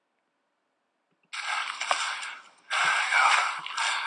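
Silence, then about a second and a half in a replayed phone video's outdoor sound starts: a loud, even rough hiss of open-air noise with faint high steady tones above it. It dips briefly just before the three-second mark.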